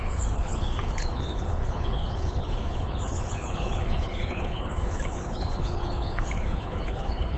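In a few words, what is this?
birds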